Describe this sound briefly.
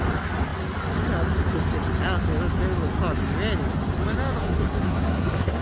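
Small helicopter running on the ground close by, a steady loud rotor and engine drone that holds without a break.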